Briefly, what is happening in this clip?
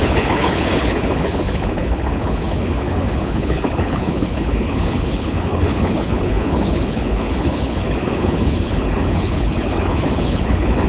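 Freight train cars (covered hoppers and tank cars) rolling past: steady wheel-on-rail rumble with a clickety-clack of wheels over the rail joints and, now and then, a faint squeal of wheels.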